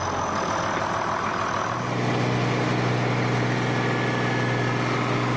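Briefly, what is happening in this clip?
Vintage farm tractor engines running loud while pulling a weight sled, heard across several abrupt cuts.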